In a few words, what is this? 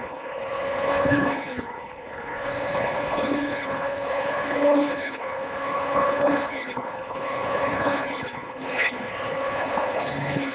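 electric planer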